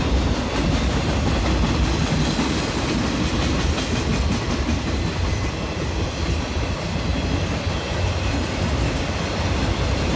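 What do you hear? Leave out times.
Freight train's cars rolling past: a steady, loud rumble of steel wheels on the rails, from a line of tank cars, covered hoppers and boxcars.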